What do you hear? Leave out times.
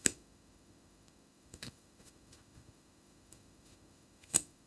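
Handling noise from plastic lip gloss tubes with rhinestone caps.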